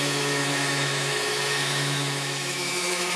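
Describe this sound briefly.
DeWalt random orbital sander spinning up and running, sanding teak stair treads and sideboards. Its steady whirring hum drops and rises in pitch a few times as it is pressed onto and eased off the wood.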